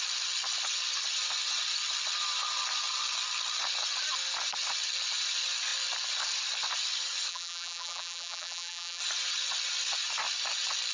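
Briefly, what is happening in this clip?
A colouring stick scraping and tapping on paper pinned to a wooden board.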